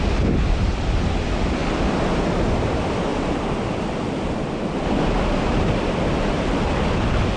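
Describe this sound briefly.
River water rushing over a rocky riffle, with wind buffeting the microphone.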